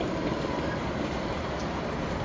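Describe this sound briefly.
Ford E-series van driving slowly past while towing two ATVs on a tow bar: steady engine and tyre rumble, with sharp clicks and rattles here and there.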